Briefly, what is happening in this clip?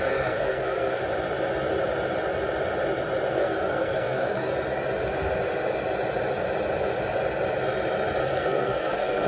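Handheld gas torch burning with a steady hiss as it heats copper pipe fittings for soldering.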